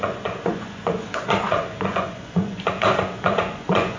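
Wooden spatula stirring thick harissa paste in a metal saucepan as it cooks down on low heat: repeated scraping strokes against the pan, about two or three a second, over a faint steady hum.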